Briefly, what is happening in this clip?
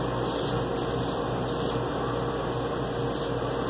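An 1830s George & Sons 7/8 straight razor scraping stubble through shaving lather on the neck in a run of short, quiet strokes, shaving against the grain. A steady low hum runs underneath.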